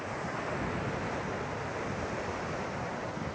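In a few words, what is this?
surf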